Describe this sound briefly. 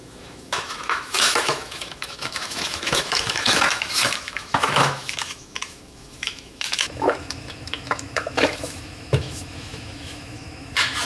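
Diced onion, sweet potato and carrot sizzling and crackling in hot oil in a pot as they are sautéed and stirred.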